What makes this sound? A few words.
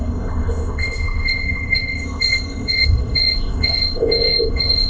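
chirping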